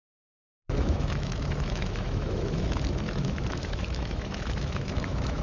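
A large fire burning: dense crackling and hissing over a low rumble, starting abruptly about half a second in after dead silence.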